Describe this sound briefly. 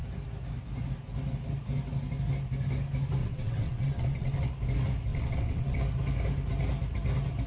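1979 Camaro Z28's carbureted V8 engine running at idle with a steady rumble.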